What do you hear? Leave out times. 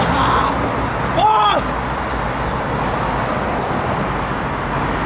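Steady city street traffic, cars driving past, with a man's short wordless vocal sounds breaking in a few times.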